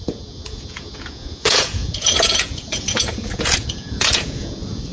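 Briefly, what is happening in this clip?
Hand tools being handled on a concrete floor.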